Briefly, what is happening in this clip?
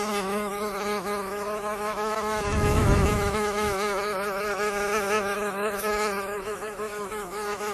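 Mosquito in flight, its wingbeats making a steady whining buzz whose pitch wavers slightly.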